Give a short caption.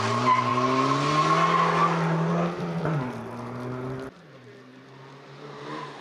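Ford Puma 1.7's four-cylinder engine revving hard and dropping back over and over as the car is driven flat out through a cone slalom.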